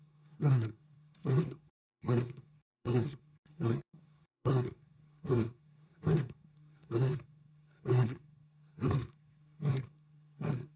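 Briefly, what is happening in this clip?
Male African lion roaring.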